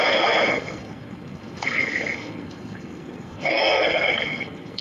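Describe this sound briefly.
A woman's faint, slow breathing.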